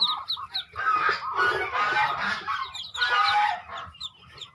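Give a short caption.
Newly hatched Muscovy ducklings peeping, many at once.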